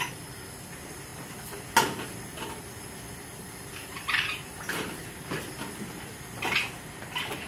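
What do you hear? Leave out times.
Baby raccoons splashing and paddling in shallow water in a plastic kiddie pool: a string of short, irregular splashes and sloshes.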